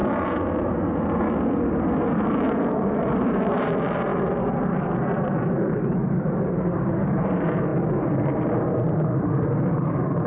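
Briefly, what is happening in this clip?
Lockheed Martin F-22 Raptor's twin F119 turbofan engines heard from the ground as the jet manoeuvres overhead. It is a steady rushing jet noise with a faint, slowly shifting phasing tone.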